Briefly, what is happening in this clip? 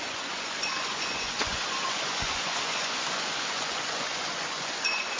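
Stream water flowing with a steady rushing hiss, with a few short clicks here and there.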